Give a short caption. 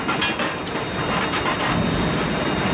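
Forging-shop machinery noise during pinion forging.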